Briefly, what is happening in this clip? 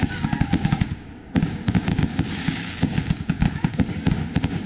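Consumer aerial fireworks cake firing a rapid, loud barrage of launches and bursts.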